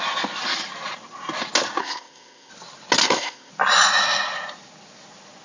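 Hands working at a small gift package: faint rustling, a tap about two seconds in and a sharper crack a little past three seconds, then a short breathy gasp.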